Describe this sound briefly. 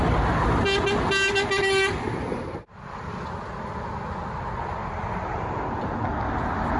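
Lorries and other traffic passing on a main road.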